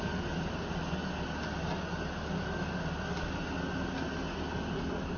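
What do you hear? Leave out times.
Steady machine drone with a constant high whine, unbroken throughout.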